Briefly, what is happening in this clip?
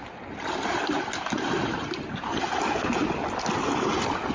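Water sloshing and splashing around wading legs as people cross a shallow, rocky river on foot, over the steady flow of the river across the stones.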